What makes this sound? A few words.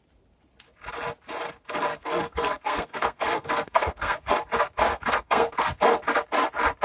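hand saw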